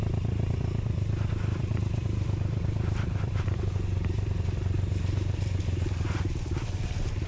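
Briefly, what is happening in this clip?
Dirt bike engine running steadily while being ridden along a muddy trail.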